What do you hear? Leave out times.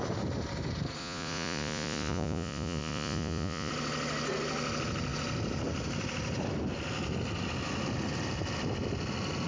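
Heavy diesel truck engine running steadily close by.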